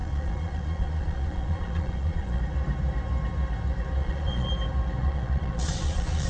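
Diesel locomotive running as it rolls slowly along the track, heard close at its coupler: a steady, loud low engine rumble with a few steady hum tones over it, and a brief hiss joining in near the end.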